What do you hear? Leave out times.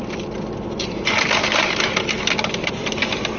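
Crispy Bojangles fried chicken thigh being pulled apart by hand.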